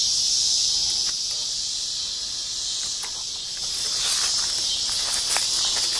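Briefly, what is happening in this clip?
Steady high-pitched chorus of insects.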